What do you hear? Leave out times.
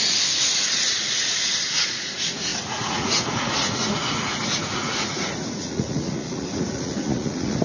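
Class 58 steam locomotive 58 311 shunting, with a loud steady hiss of steam and irregular chuffs and knocks as it works.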